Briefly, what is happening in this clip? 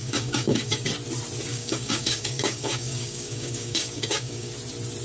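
A metal spatula scraping and clinking against a metal wok as it stirs chopped garlic and onion sizzling in hot oil, sautéing until golden brown.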